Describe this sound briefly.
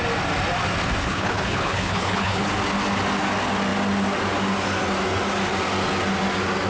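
Engines of a pack of Ministox stock cars (Minis) running together around the track, a loud, steady mixed engine noise.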